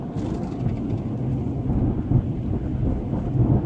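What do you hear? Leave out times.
Steady low rumble of road and engine noise inside a moving vehicle's cabin as its tyres run over a rough, cracked highway, with occasional thumps from bumps in the pavement.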